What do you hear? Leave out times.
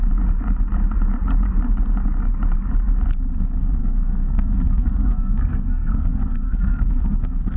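Wind buffeting the microphone of a bike-mounted camera on a moving road bicycle, mixed with tyre noise on tarmac: a loud, steady rumble.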